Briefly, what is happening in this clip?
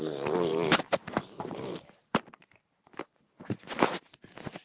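Close-up handling noise.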